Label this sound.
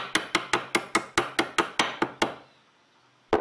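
hammer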